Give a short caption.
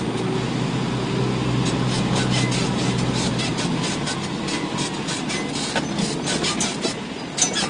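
Isuzu NPR 4WD truck's diesel engine running steadily as it drives down a rough track, with constant rattling and knocking from the truck.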